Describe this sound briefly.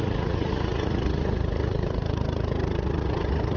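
Onboard sound of a racing kart's small engine running continuously, its pitch rising and falling with the throttle.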